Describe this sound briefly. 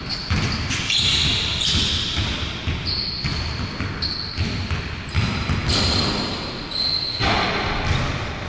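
Basketball dribbled on a hardwood gym floor: a run of repeated bounces, with short high squeaks now and then.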